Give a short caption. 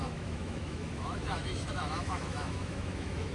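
Bus engine running steadily with a continuous low drone and road noise.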